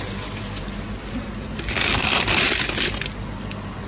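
Plastic frozen-food packaging crinkling as it is handled, loudest in a burst of just over a second about two seconds in.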